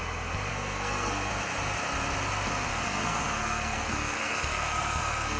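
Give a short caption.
A 2010 Case IH AF8120 combine's diesel engine running as the machine drives off and turns away: a steady engine drone.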